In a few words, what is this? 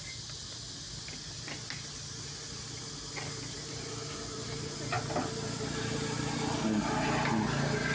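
vehicle engine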